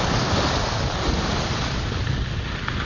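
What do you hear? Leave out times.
Wind buffeting the microphone of a camera worn by a downhill skier, a steady low rumble, with skis hissing over groomed snow.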